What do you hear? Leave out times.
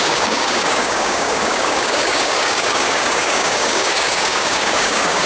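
Steady running, bubbling water with no breaks.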